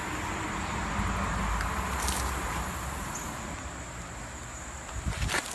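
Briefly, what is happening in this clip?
Low steady outdoor rumble.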